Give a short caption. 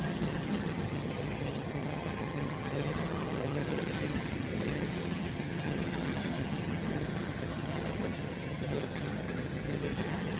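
Cars of a mixed freight train rolling past: a steady loud rumble, with the wheels clicking over the rail joints.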